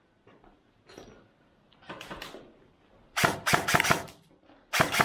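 Airsoft guns firing single sharp cracks in short clusters of shots, a few tenths of a second apart. Near the end a steady rushing noise takes over.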